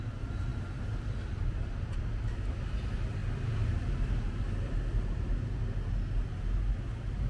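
Steady low rumble, with a couple of light metal clicks near the end as a ladle pours sauce over fried tofu in a steel tray.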